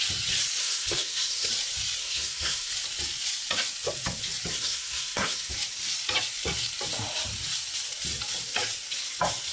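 Sliced onion and grated coconut sizzling in a nonstick frying pan, with a wooden spatula scraping and tapping against the pan as it stirs. One sharper knock comes near the end.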